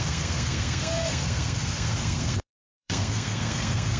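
Steady outdoor rushing noise with a low, flickering rumble, with one brief faint chirp about half a second in. The sound cuts out completely for about half a second a little past the middle.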